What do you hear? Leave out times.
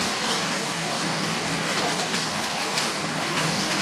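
Steady outdoor background hiss with faint, scattered high ticks.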